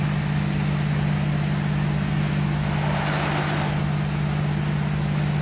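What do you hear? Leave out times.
Inside the carriage of a moving British Rail Class 156 diesel multiple unit: the steady low drone of the underfloor six-cylinder Cummins diesel engine together with running noise.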